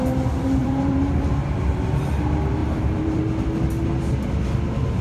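Toei 5300 series subway car's Mitsubishi GTO-VVVF inverter and traction motors whining as the train gathers speed, heard from inside the car. The tones rise slowly in pitch and change in steps over the steady low rumble of the wheels on the track.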